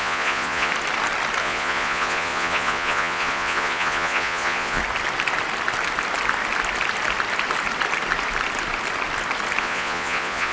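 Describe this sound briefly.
The last orchestral chord's echo fades away.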